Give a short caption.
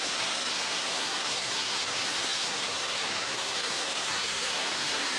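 Trevi Fountain's cascades splashing into the basin.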